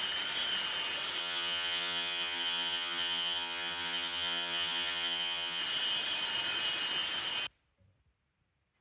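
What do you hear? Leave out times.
Electric alarm bell ringing loud and unbroken.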